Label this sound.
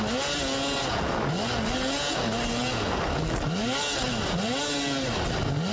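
snowmobile engine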